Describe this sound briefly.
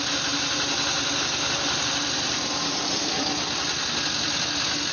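A generator and the electric straw chaff cutter it powers running continuously: a steady, loud mechanical drone with a constant hum.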